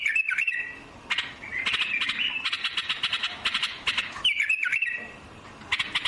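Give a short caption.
White-eared bulbul singing.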